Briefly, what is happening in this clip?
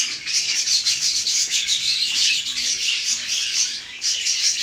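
A flock of budgerigars chattering and warbling together in a continuous, high-pitched, scratchy din with a few brief lulls: the breeding-season chatter of budgies.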